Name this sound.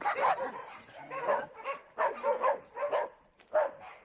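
dog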